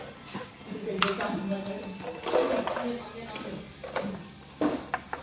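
A person's voice in short, broken snatches, with a few sharp clicks and taps as small plastic figurines are handled and knocked on a tabletop.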